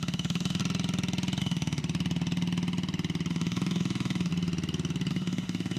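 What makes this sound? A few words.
dirt bike engine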